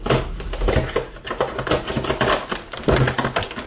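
Action figure packaging being opened by hand: cardboard and a plastic tray handled and pulled apart in a run of irregular clicks, taps and crinkles, with a few sharper cracks.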